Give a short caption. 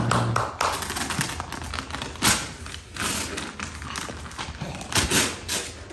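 Paper rustling and crinkling as a baby pulls at the wrapping of a gift box.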